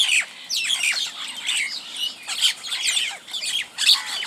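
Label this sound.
bird flock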